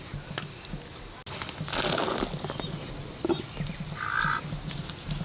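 A crow cawing twice, once about one and a half seconds in and again shortly before the end, over the faint scrape of stingray flesh being sliced on an upright bonti blade.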